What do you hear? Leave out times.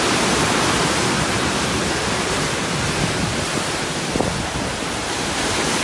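Storm-driven sea surf breaking heavily, a steady rushing noise with wind on the microphone.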